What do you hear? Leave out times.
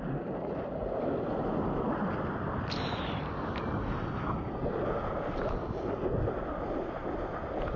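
Seawater splashing and rushing around a mouth-mounted action camera as a bodyboarder paddles out.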